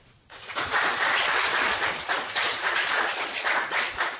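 A room of people applauding. The clapping starts suddenly about half a second in and is thinning out near the end.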